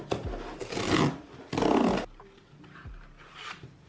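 A cardboard shipping box being torn open by hand: two loud rasping tears about a second and two seconds in, with a few sharp clicks and then quieter rustling of the cardboard packaging.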